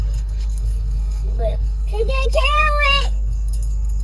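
Steady low rumble of an idling car heard from inside the cabin, with a child's high-pitched wordless call about two and a half seconds in.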